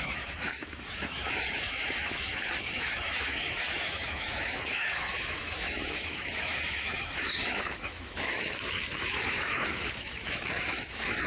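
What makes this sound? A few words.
hiss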